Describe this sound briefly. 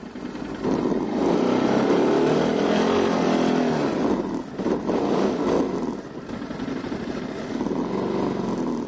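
Quad bike (ATV) engine running while riding, its note swelling and falling back as the throttle is opened and eased, in three louder stretches.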